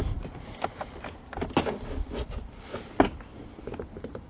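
2015 Jeep Grand Cherokee's plastic inner door trim panel knocking and clicking as it is tugged and rocked by hand, a string of irregular sharp knocks. The panel is still held by hidden trim clips along its top edge.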